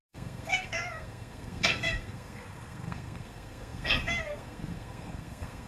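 A domestic cat giving three short meows, about a second, two seconds and four seconds in.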